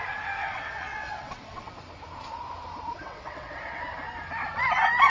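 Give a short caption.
Roosters crowing over and over, about nine crows from several birds at different distances.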